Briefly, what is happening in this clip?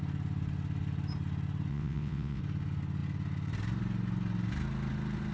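Riding lawn mower engine running steadily.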